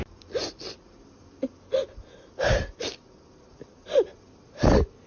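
Pug puppy sneezing, snuffling and giving brief whimpers: a string of short breathy bursts, some with a little squeaky cry, irregularly spaced.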